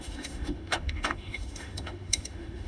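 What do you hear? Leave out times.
Scattered faint metal clicks and taps of two crescent wrenches being set on the drain tube's fitting and cap of a riding mower's oil drain hose.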